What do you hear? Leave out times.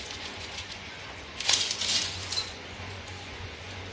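Handling noise from a carbon fishing rod and a small hand-held hanging scale: short rustles and scrapes.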